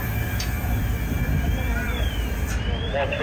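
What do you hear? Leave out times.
Steady low rumble of fire apparatus engines running at a fire scene.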